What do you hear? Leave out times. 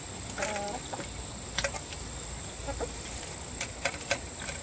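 Hens clucking a few times while pecking at a hanging dish of food, with scattered sharp pecking clicks. Insects trill steadily in the background.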